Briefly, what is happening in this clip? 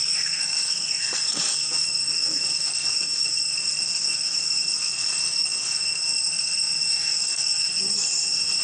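Steady insect chorus, a high unwavering drone.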